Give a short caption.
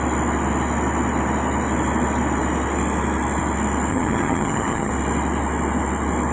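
Sany STG190C-8S motor grader's diesel engine running steadily while it works, with a constant thin high whine over it.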